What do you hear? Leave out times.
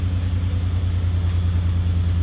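Buick Grand National's turbocharged 3.8-litre V6 idling steadily, heard from the driver's seat.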